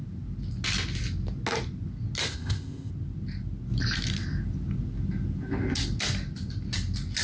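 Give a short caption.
Plastic toy building blocks clicking and knocking together as a toddler handles them: irregular sharp clicks.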